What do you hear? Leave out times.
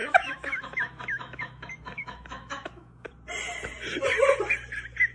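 A person laughing: a bout of quick, repeated giggles, quieter short laughs.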